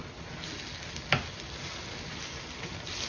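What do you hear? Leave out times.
Soy-braised chicken simmering and bubbling in a frying pan, a steady rain-like sizzle as the sauce reduces on low heat.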